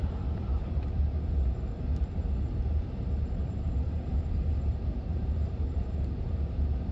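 Airliner cabin noise during the landing approach: a steady, deep rumble of engines and rushing air heard from inside the passenger cabin.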